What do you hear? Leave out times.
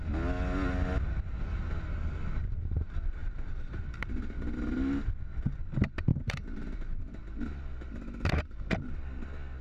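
2015 KTM 250 SX two-stroke dirt bike engine, heard from a handlebar-mounted camera, revving up and dropping off again and again as the bike is ridden. Wind rumble on the microphone runs underneath.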